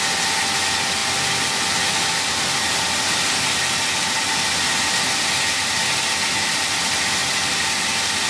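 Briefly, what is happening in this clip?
Bean peeling and splitting machine running steadily: a loud, even mechanical noise with a few steady whining tones over it.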